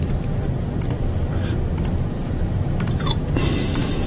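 A computer mouse button clicking again and again, about once a second, each click a quick double tick, over a low steady hum. A soft hiss sets in near the end.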